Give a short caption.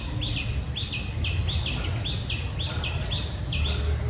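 Forest ambience.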